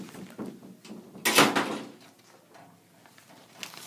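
An office door being pushed through and swinging closed, with one loud, short clatter about one and a half seconds in and a smaller knock near the end.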